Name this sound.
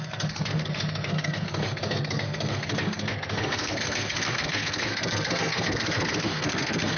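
motorcycle engine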